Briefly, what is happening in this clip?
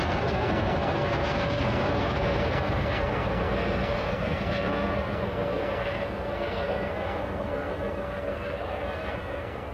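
Amtrak passenger train crossing a steel truss railroad bridge.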